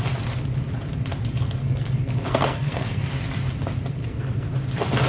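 Scissors cutting through packing tape and bubble wrap, with occasional sharp snips and plastic crinkling over a steady low hum.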